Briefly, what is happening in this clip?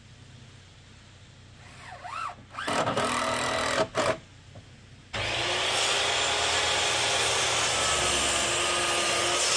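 A cordless drill briefly drives a screw into a wooden post.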